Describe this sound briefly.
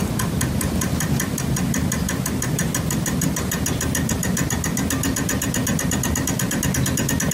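Homemade reed-switch pulse motor with a magnetically suspended toothpick rotor, ticking rapidly and evenly. The ticks come faster and grow louder as the reed switch is slid closer to the rotor magnets and the motor speeds up.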